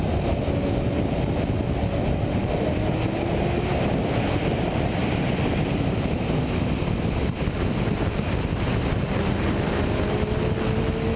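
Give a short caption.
Suzuki GSX-R inline-four sport bike heard from onboard at speed, with the engine note rising and falling several times as the throttle opens and closes through corners, under a heavy rush of wind.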